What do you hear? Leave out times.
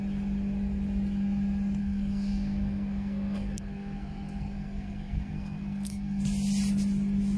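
A steady low mechanical hum at one pitch.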